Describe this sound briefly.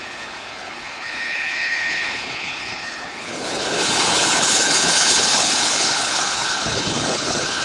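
Airplane engines running loudly as a steady roar with whining tones.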